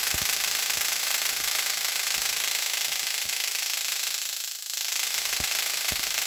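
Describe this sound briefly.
Tesla coil with a pancake secondary running and firing spark streamers from its top terminal: a loud buzzing crackle with scattered sharp snaps, starting suddenly.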